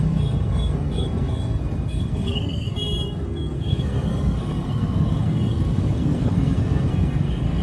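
Riding a Honda scooter in city traffic: a steady low wind rumble on the microphone mixed with the scooter's engine and the surrounding traffic. A brief high tone comes about two and a half seconds in, and the sound cuts out for an instant near the end.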